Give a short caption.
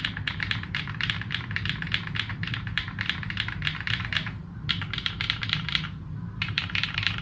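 Typing on a Morgan65 custom mechanical keyboard with lubed Holy Panda tactile switches and GMK doubleshot ABS keycaps.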